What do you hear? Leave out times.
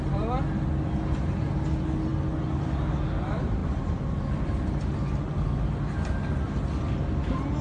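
Loud, steady crowd hubbub: many voices talking at once over a dense wash of hall noise, with no single voice standing out.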